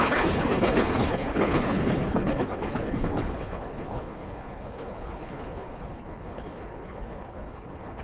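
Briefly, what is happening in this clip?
JR Freight container train of Koki flat wagons rolling past, a steady rumble with wheels clacking over the rail joints.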